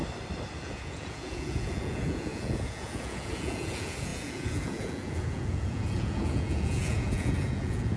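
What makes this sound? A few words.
freight train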